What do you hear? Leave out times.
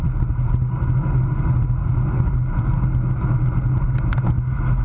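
Steady low wind rumble on a road bike's handlebar-mounted camera microphone, riding at about 25 mph, with scattered faint clicks.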